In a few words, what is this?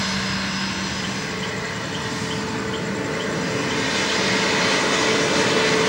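jet engine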